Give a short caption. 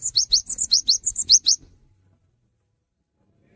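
Cinereous tit (gelatik batu) singing.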